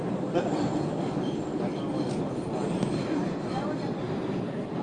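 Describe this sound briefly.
R142 subway car running through the tunnel, heard from inside: a steady rumble and rattle of the car on the rails with occasional wheel clicks.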